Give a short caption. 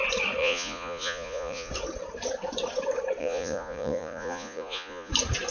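Close-miked eating sounds: chewing and wet mouth clicks while eating poori with chicken curry, and fingers squishing poori in the curry, over a steady faint hum.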